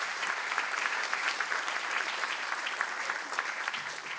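Audience applauding, many hands clapping steadily, starting to die away near the end.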